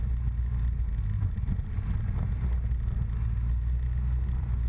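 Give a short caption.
Small off-road vehicle's engine running steadily as it rides, a continuous low drone.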